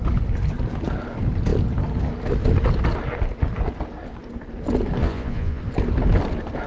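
A mountain bike rolling over a rough dirt trail: low rumble from the tyres and wind buffeting the microphone, with scattered knocks and rattles from the bike as it goes over bumps and roots.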